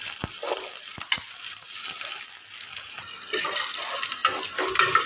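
Chopped shallots sizzling in hot oil with spluttered cumin seeds, stirred by a flat metal spatula that clicks and scrapes against the steel pan. A voice starts just before the end.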